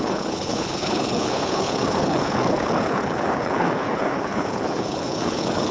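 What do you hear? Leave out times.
Steady whir of the PowerUp FPV paper airplane's small electric motor and propeller in flight, mixed with rushing air, heard through a tiny camera mounted on the plane.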